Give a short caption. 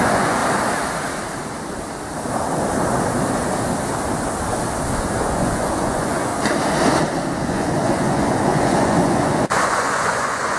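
Ocean surf breaking and washing up the beach.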